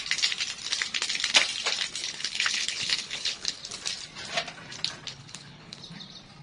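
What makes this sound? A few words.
running water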